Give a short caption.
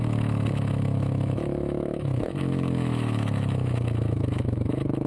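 KTM 690 SMC supermoto's single-cylinder engine under hard acceleration and braking: the pitch climbs through the gears.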